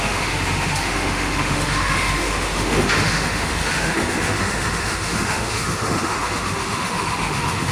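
Large cargo trucks' diesel engines running as the trucks pass close by, a steady engine drone mixed with the noise of tyres and traffic.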